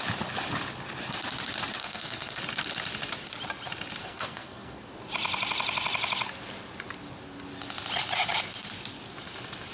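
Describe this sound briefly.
Airsoft electric guns (AEGs) firing full-auto in short bursts.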